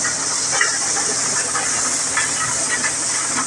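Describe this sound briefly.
Maize thresher running under load, engine-driven: a steady rushing hiss from the drum and chute throwing out husks, with scattered rattles of cobs and kernels being threshed.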